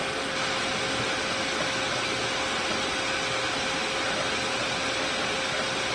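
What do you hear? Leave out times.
Old desktop PC running: a steady whir of its fans and drives with a constant faint hum.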